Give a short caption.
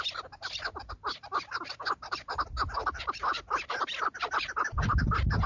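Chukar partridges calling: a fast, continuous run of repeated clucking notes. A low rumble comes and goes underneath in several stretches.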